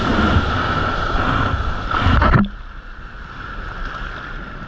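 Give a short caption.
Sea water sloshing and splashing close around a GoPro held at water level in the surf, with choppy whitewater and many sudden splashes against the camera.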